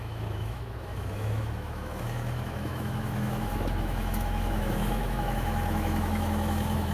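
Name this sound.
tractor engine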